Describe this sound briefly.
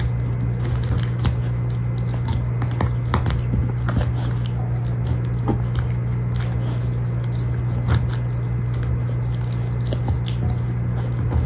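German shorthaired pointer gnawing a beef soup bone: irregular clicks and crunches of teeth on bone.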